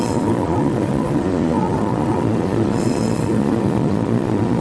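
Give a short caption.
Meitetsu 1200-series limited express electric train heard from inside near the front, a steady rumble and hum of wheels and running gear with a few brief clicks.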